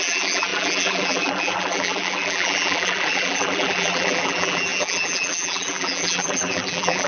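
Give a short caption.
A freight train of covered sliding-wall wagons passes close by. Its wheels squeal with a high ringing and clatter over the rail joints.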